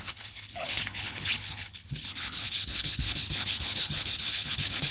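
Wet sandpaper being rubbed by hand over a wet painted truck body panel, sanding a dirt speck out of the black base coat before clear coat. Light, uneven rubbing at first, then from about two seconds in quick, even back-and-forth strokes, about five a second.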